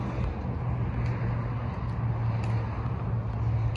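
Steady outdoor traffic noise: a low, even vehicle hum over road noise, with a few faint clicks.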